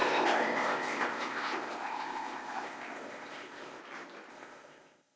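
Audience applauding, fading away and cutting off to silence about four and a half seconds in.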